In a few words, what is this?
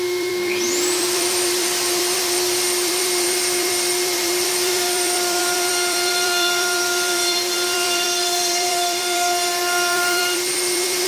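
router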